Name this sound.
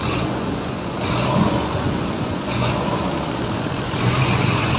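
tractor engine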